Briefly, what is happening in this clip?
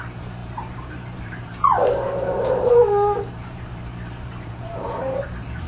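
A dog's whining howl.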